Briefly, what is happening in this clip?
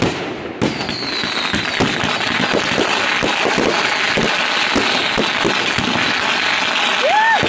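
Fireworks going off overhead.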